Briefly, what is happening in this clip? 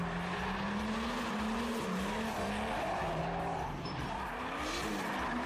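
Car drifting on dry asphalt. Its engine is held at high revs, the pitch rising and falling as the throttle is worked, over the squeal and hiss of sliding tyres.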